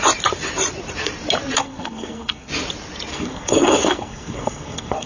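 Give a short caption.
A person eating noodle soup close to the microphone: short slurps of noodles and broth from a spoon, with chewing and wet mouth clicks between them.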